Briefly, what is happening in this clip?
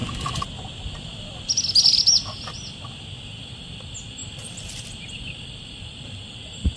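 Steady high insect drone with a few short bird chirps.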